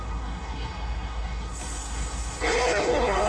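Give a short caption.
CSX diesel locomotive running with a steady low engine rumble while a warning bell rings rapidly and evenly for most of the stretch.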